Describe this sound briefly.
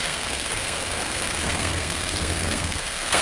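Wet sponge full of shampoo suds being squeezed and rinsed in water.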